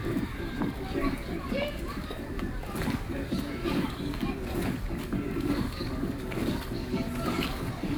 碧湖公園, Neihu District - The park at night
Many women are doing sports
Binaural recordings
19 March 2014, 20:20